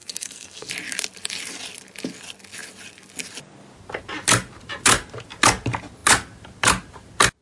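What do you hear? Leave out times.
Slime being worked by hand in a string of short clips: stirred, stretched and pressed. It makes sticky crackling and tearing sounds with runs of sharp pops and clicks, and brief gaps where the clips change.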